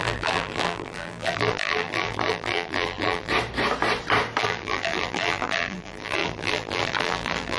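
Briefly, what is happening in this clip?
Coconut halves being scraped on coconut graters by two people at once.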